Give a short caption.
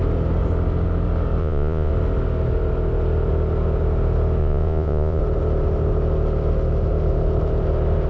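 A motor vehicle's engine running steadily, its pitch shifting slightly up and down now and then.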